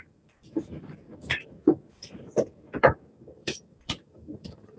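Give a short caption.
Irregular short taps and scratchy strokes of writing on a board, a dozen or so marks with pauses between them.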